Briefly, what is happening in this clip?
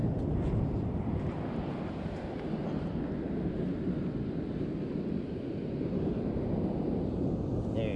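Ocean surf breaking and washing up a sandy beach, a steady rushing noise, with wind buffeting the microphone.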